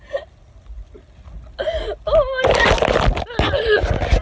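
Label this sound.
phone impact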